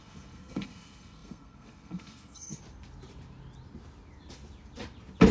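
Scattered knocks and clatter as a plastic bin is carried into a metal-mesh kennel run, with one loud knock about five seconds in. A short high chirp sounds about two seconds in.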